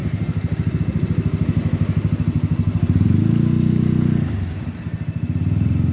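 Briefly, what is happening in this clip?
Motorcycle engine running with a fast, low, pulsing sound.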